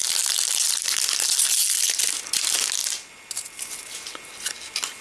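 A foil trading-card pack being torn open and crinkled, a dense crackle lasting about three seconds. After that it drops to a few faint clicks as the cards are handled.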